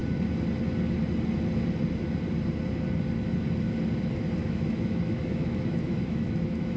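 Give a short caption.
Jet airliner cabin noise in flight, heard at a window seat: the steady drone of the engines and rushing air, with a few constant hums running through it.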